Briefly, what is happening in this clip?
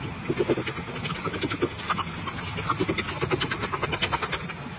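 Egg white being beaten by hand in a small bowl.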